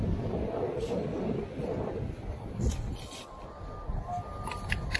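Long-handled metal beach sand scoop digging into packed sand and lifting a load, with gritty crunching and scraping over a steady low rumble. A few faint short beeps from the Minelab Equinox 800 metal detector come near the end.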